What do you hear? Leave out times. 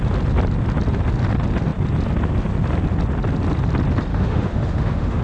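Steady wind rushing over the microphone with the low rumble of tyres and road from a car travelling at highway speed, unchanging throughout.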